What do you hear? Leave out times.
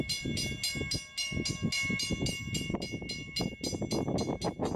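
Level crossing bells ringing rapidly and evenly as a train approaches.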